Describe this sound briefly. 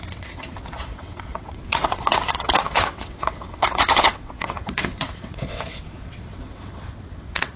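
Hard plastic parts of the Earth Handle toy weapon clicking and clattering as it is handled and the sword blade is fitted and snapped into place. Scattered sharp clicks.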